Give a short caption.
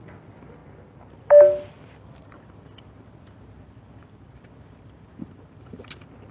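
People eating by hand at a table: faint chewing and small scattered clicks of dishes.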